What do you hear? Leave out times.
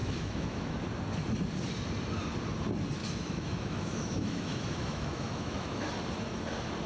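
Loud rail noise of passenger carriages rolling slowly onto a train ferry. The steel wheels clatter and knock over track joints, with squealing from the wheels on the rails.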